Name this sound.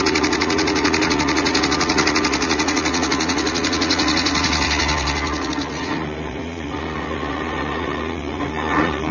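engine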